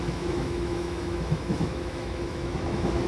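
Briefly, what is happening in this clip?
Seibu 2000 series electric train running, with a steady motor and gear whine that slowly falls in pitch as the train slows, over rumbling wheel and rail noise.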